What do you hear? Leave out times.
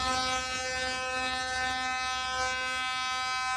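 Freight train's diesel locomotives rolling through a grade crossing, the lead unit sounding its chime horn in the crossing pattern.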